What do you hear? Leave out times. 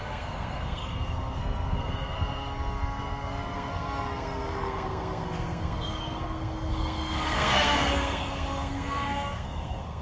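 Align T-Rex 550E electric RC helicopter in flight: the whine of its Kontronik brushless motor and the whoosh of its main rotor.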